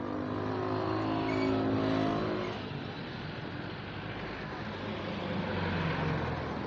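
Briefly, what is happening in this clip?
Road traffic passing close by.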